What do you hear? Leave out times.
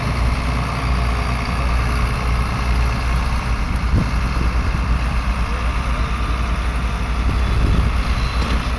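John Deere tractor's diesel engine running steadily close by as the tractor works with a mounted reversible plough.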